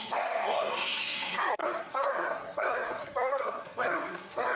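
A German shepherd-type protection dog barking repeatedly, about two barks a second, from about two seconds in: warning barks at a man in a bite suit. Before that there is a loud, hissing rush of noise.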